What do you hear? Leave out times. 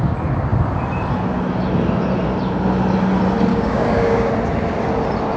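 Outdoor street ambience.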